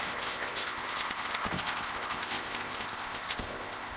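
A horse walking on a lead over dry pasture: light, irregular hoof steps over a steady hiss.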